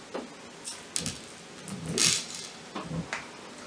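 Small plastic toy scoops and pieces handled on a tabletop: a few light clicks and knocks, with a louder rustling scrape about two seconds in.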